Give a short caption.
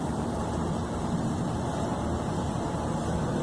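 Steady industrial noise of a torch cutting into a large toothed steel gear, with a machinery hum underneath; the noise dips and swells a few times.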